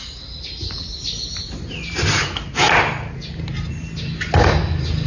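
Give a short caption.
Kitchen knife cutting into a large gourd on a wooden chopping block: a few separate cutting strokes.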